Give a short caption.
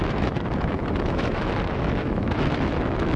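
Wind buffeting the microphone of a camera carried on a paraglider in flight: a loud, steady rumbling rush.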